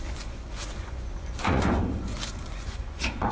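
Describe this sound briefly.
Hood of a 1991 Toyota Corolla being unlatched and raised: a series of sheet-metal clunks and clicks from the hood and its latch.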